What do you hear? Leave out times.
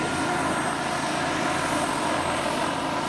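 Giant radio-controlled Kamov Ka-32 scale model helicopter with coaxial twin rotors in flight: a steady running sound of rotors and drive with a thin, steady high whine.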